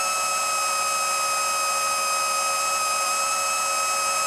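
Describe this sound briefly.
Steady whine of an 8-inch FPV quadcopter's brushless motors (Racerstar 2514 1498KV) and HQProp 7040 propellers in smooth cruising flight: several pitches held nearly level at an even loudness, over a light hiss.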